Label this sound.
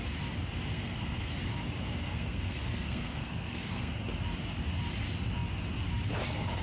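thunder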